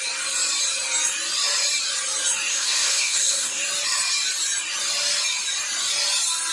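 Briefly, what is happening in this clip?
Handheld electric angle grinder running steadily, its disc grinding the edge of a steel sword blade.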